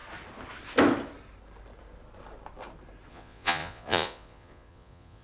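Three sharp impacts: a loud one about a second in, after a short swelling rustle, then two more in quick succession near the middle.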